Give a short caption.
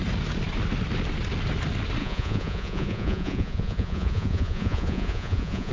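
Wind buffeting the microphone of a camera carried on a moving bike: a loud, steady low rumble and hiss, with scattered small knocks and rattles.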